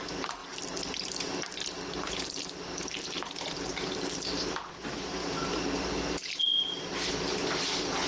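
A spoon stirring a thick mix of elbow macaroni, ground beef and tomato sauce in a pot: wet squelching and slopping with irregular clicks of the spoon against the pot, over a steady low hum.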